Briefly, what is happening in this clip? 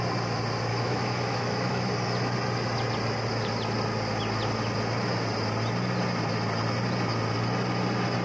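JCB backhoe loader's diesel engine working under load as its front bucket pushes earth and rock, growing louder as it comes closer.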